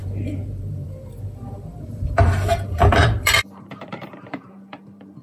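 Metal spoon scraping and clinking against a porcelain plate while spooning and pressing down crumbly flour halva, with two louder scrapes in the middle and a few faint clicks near the end.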